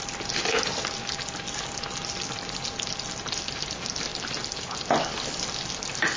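A ladle knocking and scraping against a ceramic serving bowl and the slow cooker's crock while dishing up thick stew and dumplings. It gives a few sharp clinks, one about half a second in and three more in the last two seconds, over a faint wet stirring hiss.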